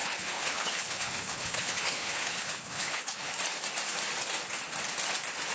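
Hail falling heavily: a dense, steady patter of countless small hits.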